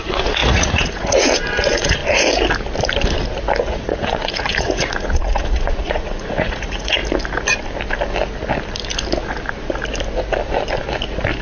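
Close-miked slurping and chewing of thick spicy noodles: repeated wet slurps and mouth noises, with a few louder slurps.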